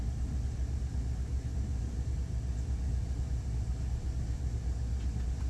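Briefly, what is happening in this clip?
Steady low running rumble heard from inside a moving vehicle's cabin.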